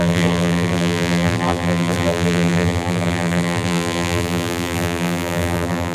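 Background voices of a few people talking, faint and off-mic, over a steady low rumble.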